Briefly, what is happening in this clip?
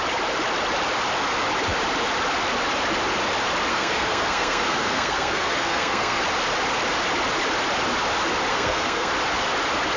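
A steady rush of falling water, as from a pool's spillway water features pouring into the pool.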